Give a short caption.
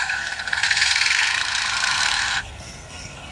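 Lyrebird mimicking construction-site noise: a few clicks and swooping whistles.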